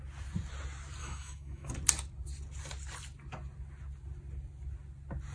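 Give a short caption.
Damp cloth rag wiped along the strip at the front of a knitting machine's needle bed, in three soft rubbing strokes.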